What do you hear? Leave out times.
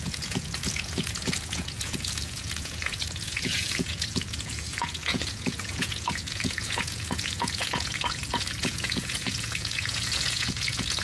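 Catfish frying in hot oil in a wok: a steady sizzle with many small crackling spatters, and a wooden spatula stirring and scraping in the pan.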